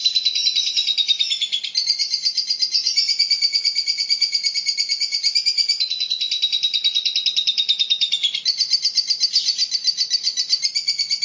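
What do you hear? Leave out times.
Masked lovebird (blue mutation) giving a long, unbroken ngekek.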